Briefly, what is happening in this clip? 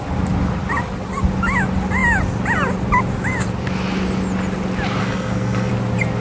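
Five-week-old Cavalier King Charles Spaniel puppies whimpering and yipping.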